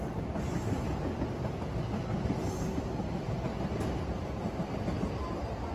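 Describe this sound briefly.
Commuter train running along the tracks close by, a steady rumble with wheel clatter on the rails.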